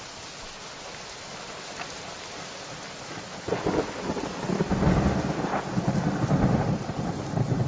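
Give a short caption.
Thunder rolling over steady rain.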